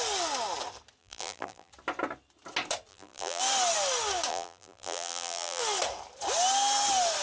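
Cordless drill (MAS 144-2) motor running in short trigger bursts, its whine rising and falling in pitch with each squeeze and release, three times in the second half. Before that, a scatter of clicks and knocks while the motor is stopped.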